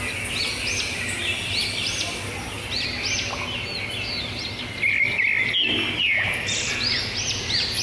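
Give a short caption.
A steel spoon stirring and scraping dry grated coconut and wheat flour in an aluminium kadai.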